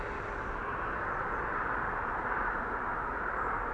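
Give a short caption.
CFM LEAP-1B jet engines of a departing Boeing 737 MAX 8 airliner, a steady jet noise that slowly fades.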